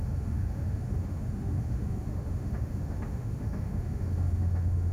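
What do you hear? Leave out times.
Container ship under way at sea.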